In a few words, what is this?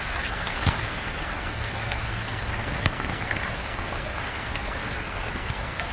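stream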